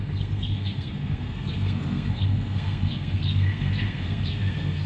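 A bird chirping repeatedly in short, high, falling notes, about two a second, over a steady low rumble.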